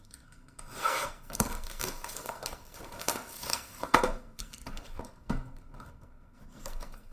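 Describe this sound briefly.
Hands tearing and crinkling the plastic wrap and cardboard packaging of trading-card boxes, in several bursts of rustling and tearing with quiet pauses between.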